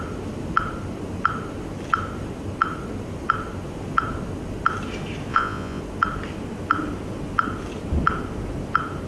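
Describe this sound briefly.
Steady metronome-like ticking.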